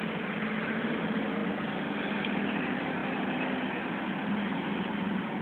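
Steady hum of road traffic, a low drone with no distinct events.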